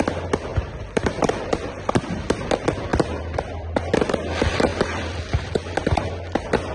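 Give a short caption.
Aerial fireworks display.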